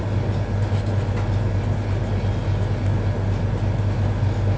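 A coloured pencil scratching faintly across paper as a word is written, over a steady low hum that is the loudest sound throughout.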